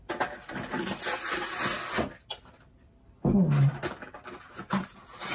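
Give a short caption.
Plastic blister packs of HO scale model railroad track being handled and set down on a table.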